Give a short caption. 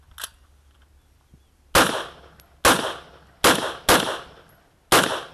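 Semi-automatic fire from an AR-style carbine.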